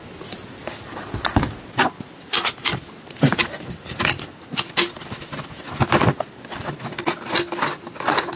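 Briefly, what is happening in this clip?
Saddle rails, seatpost clamp parts and the seatpost handled and set down on a workbench: irregular sharp metal clicks and taps.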